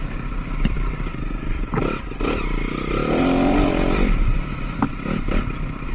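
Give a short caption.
Honda CRF250R dirt bike's single-cylinder four-stroke engine running under constantly changing throttle, with scattered sharp knocks and clatter.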